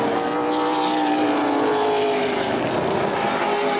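Several super late model stock cars' V8 engines running at high revs together as they race around the track, a loud, steady drone of overlapping engine notes that shift slightly in pitch.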